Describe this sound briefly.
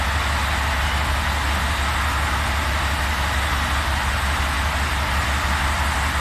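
Steady machinery drone of an industrial liquid-painting line with an overhead conveyor: a strong low hum with a fast pulse under an even hiss, unchanging.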